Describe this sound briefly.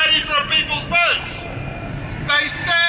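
A man's speech amplified through a public-address system.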